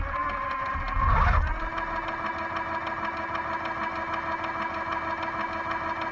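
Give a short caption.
Radio-controlled Panther tank.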